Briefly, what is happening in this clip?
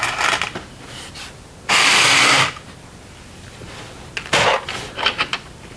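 Plastic LEGO-style Technic bricks being sorted and snapped together: an irregular string of small plastic clicks and short rattles of loose pieces.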